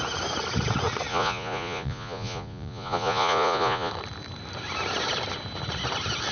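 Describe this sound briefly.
Absima CR-18 Pro Hunter 1:18 mini crawler climbing a rock face: its small electric motor and drivetrain running under load, with irregular knocks and scrapes as the tyres grip and slip on the stone.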